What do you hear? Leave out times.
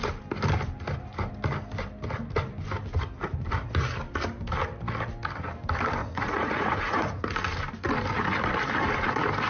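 Metal spoon scraping and tapping against the inside of a plastic mixing bowl as it mashes fresh yeast with sugar and salt into a runny paste.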